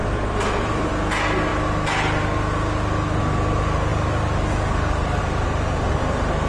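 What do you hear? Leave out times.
Steady mechanical din with a constant low hum.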